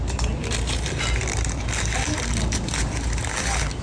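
Paper napkin crinkling and crackling as it is handled, a dense run of short crackles, over a steady low background hum.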